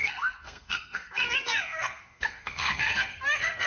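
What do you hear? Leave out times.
Rose-ringed parakeet (Indian ringneck) chattering in rapid, laughter-like bursts mixed with whistled rising and falling glides.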